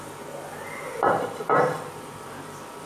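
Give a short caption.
Ceramic baking dish knocking and clattering against a stone countertop as it is handled to dust its buttered inside with flour.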